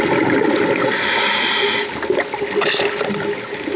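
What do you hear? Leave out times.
Scuba diver breathing through a regulator, heard underwater.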